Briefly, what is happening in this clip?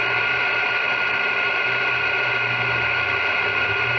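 CNC milling machine cutting aluminium with an end mill under flood coolant: the spindle runs with a steady high whine, while lower tones from the stepper-driven axes rise and fall in pitch as the table and head change speed and direction.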